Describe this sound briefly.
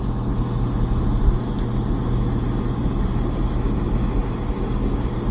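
CrossCountry Class 170 Turbostar diesel multiple unit standing at the platform, its underfloor diesel engines idling with a steady hum.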